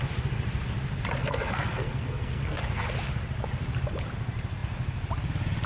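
Steady low rumble of wind buffeting the microphone outdoors, with faint voices and a few soft short knocks over it.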